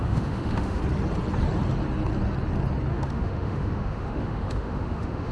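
Steady low outdoor rumble of city traffic and wind, with faint ticks now and then.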